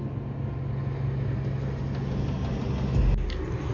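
Motor vehicle engine on the road, a steady low hum that grows louder, reaching a low thump about three seconds in before cutting off abruptly.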